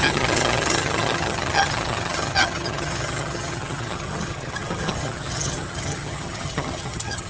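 Mahindra tractor's diesel engine running steadily as it pulls a trailer loaded with mud away.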